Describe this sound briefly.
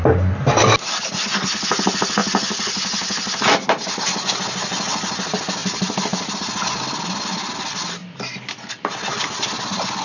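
Small clicks and scrapes of a putty knife working wood filler into holes in timber, over a low hum.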